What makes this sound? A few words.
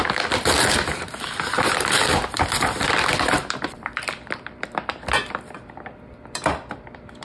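packaging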